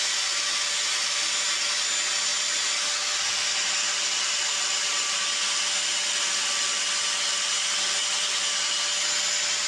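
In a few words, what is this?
sander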